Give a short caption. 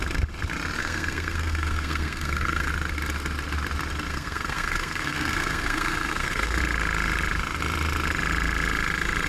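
Go-kart's single-cylinder engine running hard under racing load, heard from onboard with wind on the microphone. A few times it drops out for an instant, which the driver puts down to the spark plug cover having come off, making the engine stutter on bumps.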